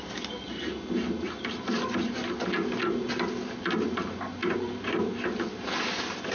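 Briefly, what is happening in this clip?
Irregular light clicks and knocks as a freshly turned brass ball held in a small metal lathe's chuck is handled and turned by hand.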